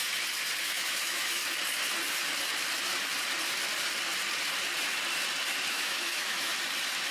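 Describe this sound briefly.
Battery-powered Plarail toy train running on plastic track.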